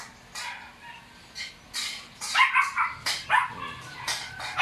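A dog barking repeatedly: faint at first, then a quick run of loud barks from about halfway in, roughly three a second.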